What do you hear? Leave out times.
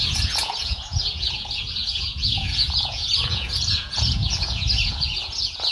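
Hand hacksaw cutting a metal piece for trough legs, about five rhythmic bursts of sawing strokes, with small birds chirping steadily throughout.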